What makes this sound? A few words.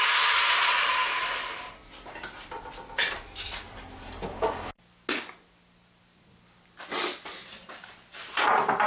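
circular saw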